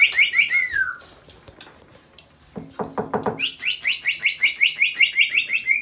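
Moluccan cockatoo calling in fast runs of short repeated high notes, about seven a second: one run fades out about half a second in, and another starts about three and a half seconds in and keeps going. About two and a half seconds in, a brief burst of lower stuttering notes.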